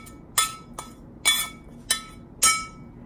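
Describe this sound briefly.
A spoon tapping against a cast iron skillet while bacon grease is spread in it.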